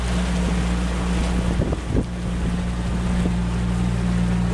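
Motorboat engine running at a steady drone, with wind and water noise over it. A couple of brief knocks sound about two seconds in.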